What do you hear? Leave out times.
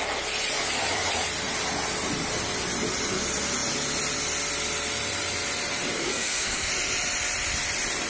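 Pressure washer running steadily, its high-pressure water jet hissing as it sprays against a car's body panels and wheel arch, over a constant motor hum.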